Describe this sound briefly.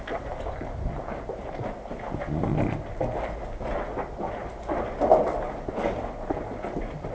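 Footsteps walking on loose gravel and rubble over a concrete floor: a run of short, irregular steps.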